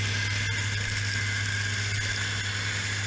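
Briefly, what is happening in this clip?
1991 Yamaha Phazer II snowmobile's two-stroke engine idling steadily, its pitch unchanging.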